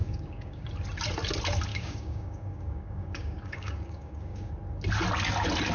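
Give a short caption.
Kitchen tap running into a stainless-steel bowl of gergir (arugula) leaves in a steel sink as a hand swishes them.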